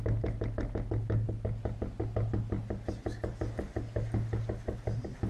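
Rapid knocking on a white door with the fingers, about seven or eight even taps a second without a break, over a low steady hum.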